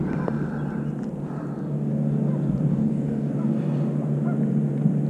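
Electric trolling motor on a small fishing boat running with a steady low hum, with faint honking bird calls over it.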